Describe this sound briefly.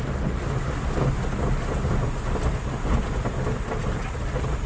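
Car cabin noise on a rough, stony dirt road: a steady low rumble from the tyres and suspension working over the rough surface, with a few faint knocks.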